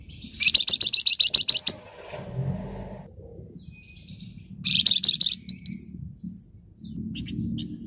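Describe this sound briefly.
Caged flamboyan songbird singing in bouts.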